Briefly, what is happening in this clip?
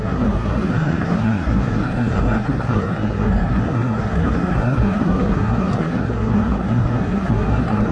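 Heavy rain pounding on a car's roof and windshield, heard from inside the cabin as a steady, dense noise that is heaviest low down.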